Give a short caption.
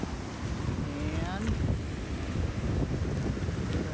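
Wind buffeting the microphone over the steady rush of ocean surf on a cobble beach.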